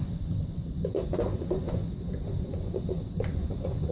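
Flat screwdriver turning the top screw of a water heater's inspection cover. A sharp click comes first, then a run of faint, irregular clicks and scratches as the screw is driven in.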